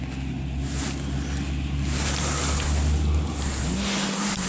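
Steady low motor hum whose pitch steps up about four seconds in, with wind noise on the microphone.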